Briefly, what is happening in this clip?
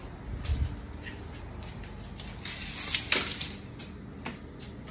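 Window blinds being drawn up.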